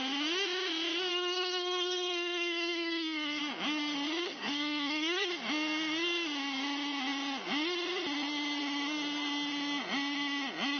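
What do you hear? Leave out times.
Radio-controlled monster trucks revving as they pull against each other on a tow line. A high engine note runs throughout, its pitch dipping sharply and climbing back again and again as the throttle changes.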